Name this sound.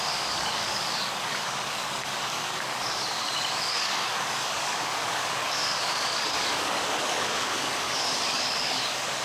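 steam train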